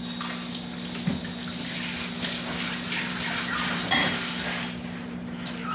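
Kitchen tap running into a sink while dishes are washed by hand. A dish clinks sharply about four seconds in, with more clatter near the end.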